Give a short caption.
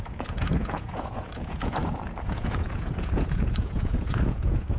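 Mountain bike riding down a rough dirt trail, heard from a camera on the bike or rider. Wind buffets the microphone while the bike rattles and knocks over the bumps in quick, irregular succession.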